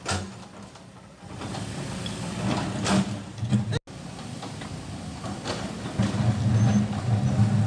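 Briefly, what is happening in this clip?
Car engines running at low speed as cars creep past one after another, over a steady background of traffic noise, with occasional sharp knocks.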